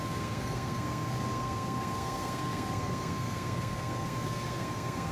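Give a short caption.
HEMAKS HMX 2500 short-cut pasta line running: a steady machine noise with a constant high-pitched whine over a low hum.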